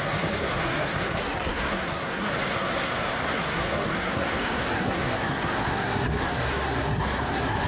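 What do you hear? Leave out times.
Whitewater rapids of a fast mountain creek rushing steadily over rocks.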